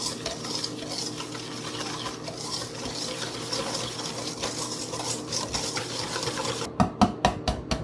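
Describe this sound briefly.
Wire balloon whisk beating egg yolks and granulated sugar in a stainless steel bowl: a fast, steady clatter of the wires scraping and tapping against the metal.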